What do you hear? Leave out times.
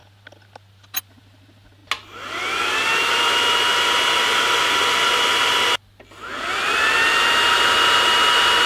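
A few light clicks of handling.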